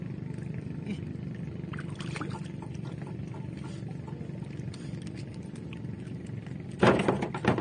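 Low steady background of water around a small boat while a fishing line is hauled in by hand, with a brief loud flurry of splashing and knocks about seven seconds in.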